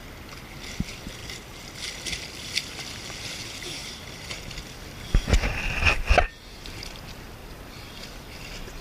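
Lake water sloshing and lapping against a jet ski's hull, with a short burst of splashing and hard knocks a little past halfway as a swimmer grabs the hull to climb back aboard.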